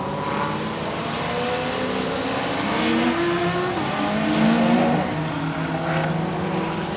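Track-day sports cars' engines running hard on the circuit, their pitch climbing, then dropping back at each gear change, growing louder as the cars come closer.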